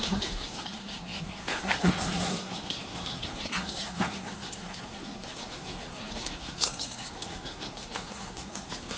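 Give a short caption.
Guinea pigs chewing leafy greens and cucumber.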